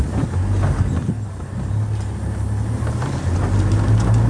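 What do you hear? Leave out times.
Off-road safari vehicle's engine running steadily with a low hum as it drives through the bush.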